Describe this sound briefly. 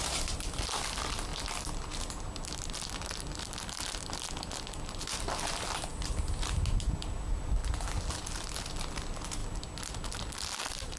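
Clear plastic bags rustling and crinkling irregularly as bagged squishy toys are picked up and handled.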